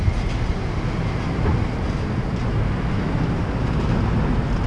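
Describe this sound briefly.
Steady low rumble of city street traffic.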